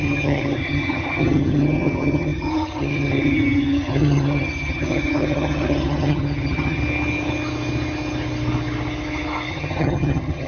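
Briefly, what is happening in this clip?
Electric hand mixer running at a steady speed, its beaters churning thick cake batter in a glass bowl: a constant motor hum and whine over an uneven low rumble from the beaters moving through the batter.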